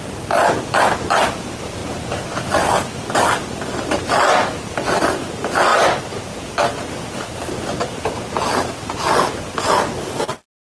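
A pencil sketching on a canvas: a run of short scratchy strokes, a few of them drawn out longer, with the loudest about halfway through. The sound cuts off to dead silence just before the end.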